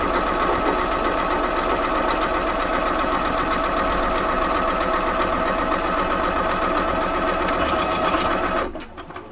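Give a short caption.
Janome Skyline S3 computerized sewing machine stitching a straight seam through layers of cotton fabric.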